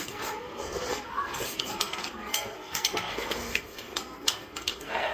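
Close-up eating sounds: noodles being slurped and chewed, with chopsticks and a metal spoon clicking and clinking against a plate and a glass mug in scattered sharp taps.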